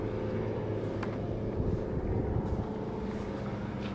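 An engine running steadily: a low, continuous hum with no change in pitch.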